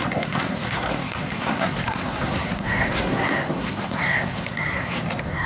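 Water sloshing and crackling as several people wade through a shallow river, over a steady low hum. About halfway in, a run of short high calls comes in, five or six of them.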